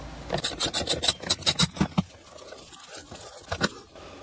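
Socket ratchet clicking while a 3/8-inch screw is backed out: a quick run of clicks, about six a second, in the first two seconds, then a few scattered clicks.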